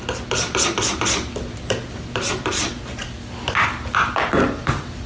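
Metal palette knife scraping and tapping on a paper palette as oil paint is mixed, in quick short strokes, with a few sharper clicks about four seconds in.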